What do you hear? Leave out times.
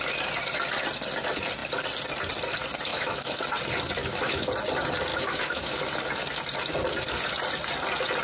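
Crab rangoon deep-frying in hot oil in an electric deep fryer: a steady hiss of bubbling oil, dense with small crackles. The rangoon are browning and nearly done.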